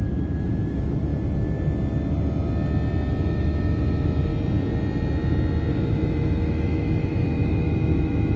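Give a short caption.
Cabin noise of a Boeing 737-800 in its climb, heard from a window seat beside its CFM56-7B engine: a steady deep rumble of engine and rushing air.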